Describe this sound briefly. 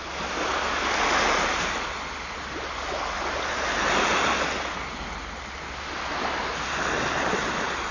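Small sea waves breaking and washing up the beach.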